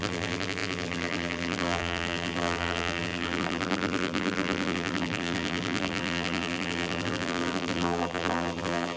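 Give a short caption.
Small 42cc two-stroke engine running steadily.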